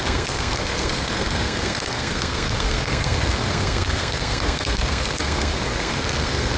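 Steady wind noise on the microphone with a low rumble, broken by scattered sharp ticks.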